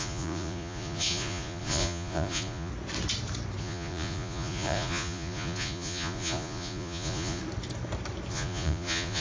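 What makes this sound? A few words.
kitten paws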